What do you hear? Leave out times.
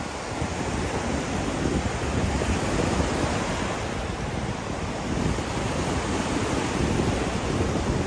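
Surf washing onto a sandy beach in a steady wash, with wind buffeting the microphone.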